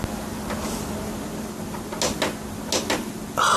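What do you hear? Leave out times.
Rapid clicking of an Insignia LCD TV's control buttons being pressed over and over to step through the input menu.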